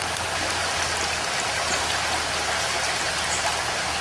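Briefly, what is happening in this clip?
Shallow river water flowing steadily around a wading angler: an even rush of stream noise.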